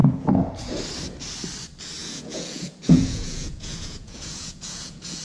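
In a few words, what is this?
spray can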